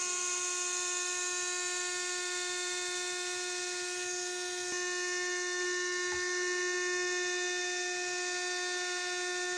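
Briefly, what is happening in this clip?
Small DC hobby motor spinning the rotor of a homemade model helicopter: a steady, high-pitched electric whine.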